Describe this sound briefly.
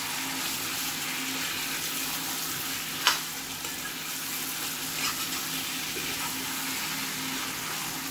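Mutton and sliced onions in masala sizzling in a black kadai while being stirred and turned with a spatula, a steady frying hiss.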